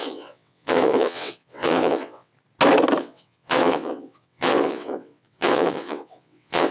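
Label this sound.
wood chopping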